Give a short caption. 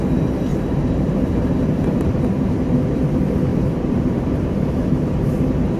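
Airbus A320's jet engines heard from inside the cabin: a steady low rumble while taxiing.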